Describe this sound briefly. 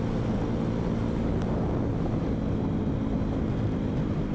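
Boom Vader minibike's single-cylinder four-stroke engine, bored out to 141cc, running under way.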